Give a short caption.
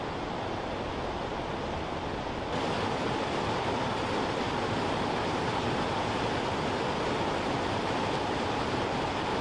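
Rushing mountain creek: a steady, loud rush of whitewater.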